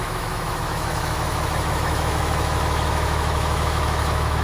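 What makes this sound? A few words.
diesel engine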